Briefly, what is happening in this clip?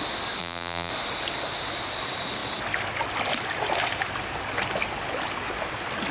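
Stream water running steadily.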